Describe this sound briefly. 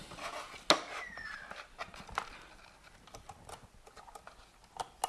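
Tools and small plug parts clicking and tapping on a workbench as they are put down and handled.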